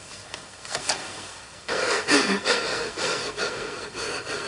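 A few faint clicks of a plastic CD jewel case being taken from a shelf and handled, then a person breathing audibly through the mouth from about two seconds in.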